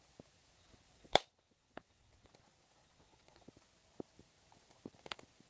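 Rubber balloon on a bird trap bursting with one loud, sharp pop about one and a half seconds in, followed by scattered light ticks and taps.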